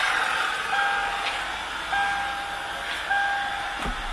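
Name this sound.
warning chime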